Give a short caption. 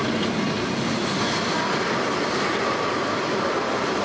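Vintage tramcar running along street rails, a steady rumble and rattle of steel wheels on the track with faint wheel squeal.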